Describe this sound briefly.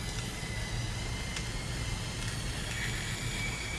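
Small motor of an InStyler rotating hot iron running with a steady high whine as the iron works through a section of hair.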